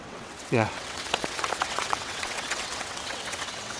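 Raindrops falling irregularly onto leaves in woodland, a scatter of sharp little taps over a steady hiss, starting about a second in.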